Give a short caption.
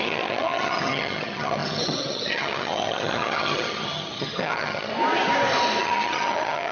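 Basketball bouncing on a hardwood gym floor amid indistinct shouts and chatter from players and spectators, all echoing in a large gym hall.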